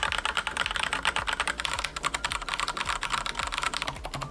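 Fast typing on a Logitech K835 TKL mechanical keyboard with TTC Red linear switches and ABS keycaps: a dense, rapid clatter of keystrokes. Near the end it gives way to somewhat quieter typing on a Leopold FC900R with Cherry MX Silent Red switches.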